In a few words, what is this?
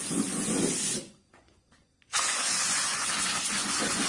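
air blow gun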